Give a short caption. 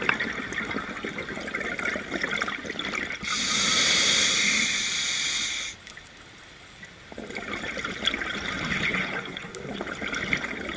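Scuba diver breathing underwater through a regulator.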